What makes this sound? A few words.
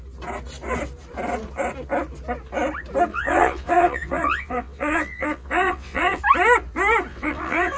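puppies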